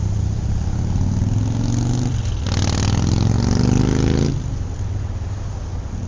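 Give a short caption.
City street traffic: a steady rumble and hiss of cars driving past.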